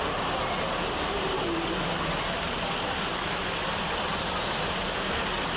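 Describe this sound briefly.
Steady city street noise, an even rush with no distinct events, as a TFS low-floor tram creeps slowly along its street track.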